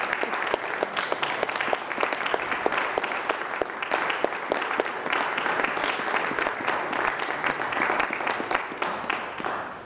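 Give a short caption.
Audience applauding: a few scattered first claps.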